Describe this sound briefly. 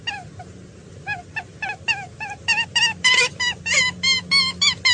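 Short, high-pitched animal yips or squeaks repeated at irregular intervals, each call dipping in pitch.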